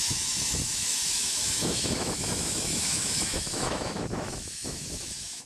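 Miniature steam locomotive releasing steam with a loud, steady hiss from low beside its cylinders (the cylinder drain cocks) as it moves off. The hiss stops abruptly near the end, over wind buffeting the microphone.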